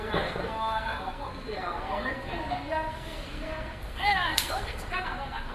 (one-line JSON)
{"title": "武廟市場, Lingya Dist., Kaohsiung City - seafood market", "date": "2018-03-30 11:05:00", "description": "seafood market, Preparing pre-business market", "latitude": "22.63", "longitude": "120.33", "altitude": "15", "timezone": "Asia/Taipei"}